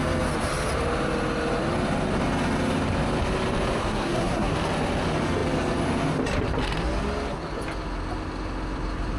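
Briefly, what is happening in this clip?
John Deere loader's diesel engine running and revving up and down as the loader works its bucket.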